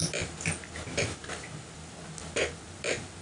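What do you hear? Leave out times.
Computer mouse clicking, faint and irregular, in quick flurries with short pauses between them.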